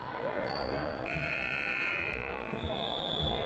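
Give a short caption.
A basketball bouncing on a hardwood gymnasium floor during a game.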